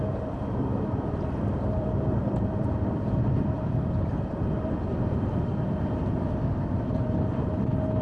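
Passenger ferry under way: a steady low engine drone mixed with rushing water, with a thin steady whine that is faint in the middle and stronger again near the end.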